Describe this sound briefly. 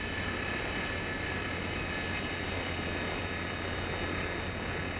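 Electric motor and propeller of a Slow Stick radio-control plane at full throttle in a climb, picked up by its onboard camera: a steady high whine over a rushing propeller and airflow noise. No change in pitch or level.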